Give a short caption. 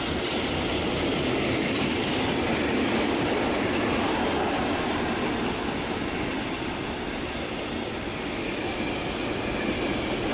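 Class 189 electric locomotive approaching, louder and louder.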